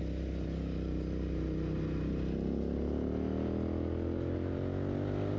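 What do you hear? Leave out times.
Royal Enfield Continental GT 650's parallel-twin engine under way, its revs climbing and dropping back several times as the rider accelerates and eases off, with wind rush over the microphone.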